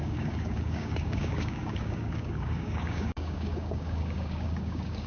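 Steady shoreline noise of water washing against rocks, with a few faint knocks. The sound drops out for an instant about two-thirds of the way through.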